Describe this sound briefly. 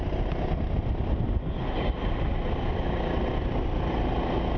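Go-kart engine running hard at racing speed, its pitch rising and falling as the kart accelerates and slows through corners, with heavy wind rumble on the onboard microphone.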